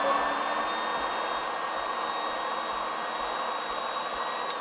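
Handheld electric air pump running steadily with a quite loud, high motor whine as it blows air into an air mattress through its valve. It is switched off near the end and the whine falls away.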